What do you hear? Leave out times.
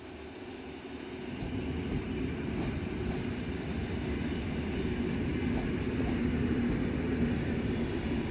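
Koleje Wielkopolskie EN76 (Pesa Elf) electric multiple unit coming into the station.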